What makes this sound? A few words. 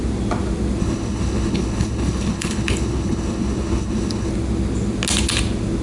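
nail polish bottle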